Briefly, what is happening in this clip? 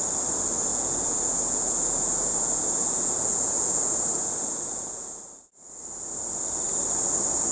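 Steady high-pitched insect chorus over the even rush of a swift river.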